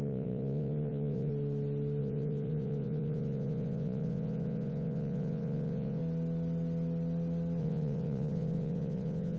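Small outboard motor pushing an inflatable boat, running steadily, its pitch slowly rising throughout.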